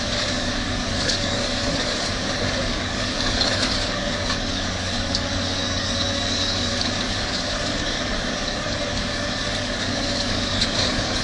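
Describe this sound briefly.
Caterpillar 320D excavator's diesel engine running steadily while it loads laterite into a dump truck, with a few scattered knocks and crunches of the bucket and the soil going into the truck bed.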